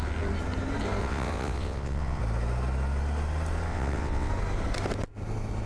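Honda CBR1000F's inline-four engine accelerating, its pitch climbing steadily, over a constant rush of wind and road noise. The sound drops out for a split second about two-thirds of the way through, then the engine carries on.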